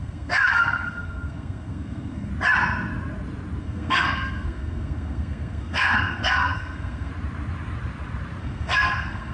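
A dog barking: six single barks spaced one to two seconds apart, two of them in quick succession about six seconds in, over a steady low background rumble.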